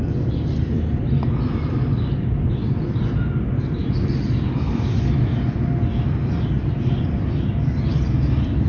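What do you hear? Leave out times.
Outdoor ambience: a steady low rumble with faint bird chirps.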